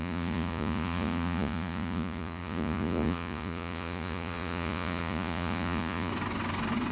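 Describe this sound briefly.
Diesel engine of a Scania-chassised Optare Olympus double-decker bus idling steadily, with a low even hum.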